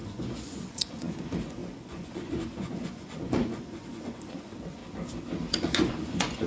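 Colored pencil scratching across paper as lines are drawn, faint and uneven, with a few short clicks along the way.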